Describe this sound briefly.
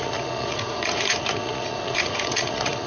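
Singer 211 industrial sewing machine stitching very slowly: its large clutch motor hums steadily while the clutch is slipped just enough to ease the needle through.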